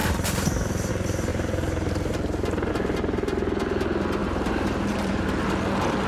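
RCAF CH-148 Cyclone military helicopter flying a display pass, with the rapid, steady beat of its rotor blades over a constant engine drone.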